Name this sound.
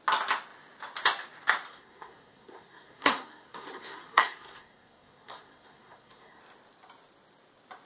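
toy car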